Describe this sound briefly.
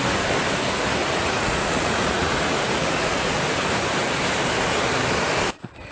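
Steady rush of water pouring over a small stone weir in a stream.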